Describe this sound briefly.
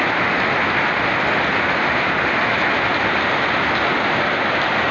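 Steady rain falling on wet brick paving and a puddle.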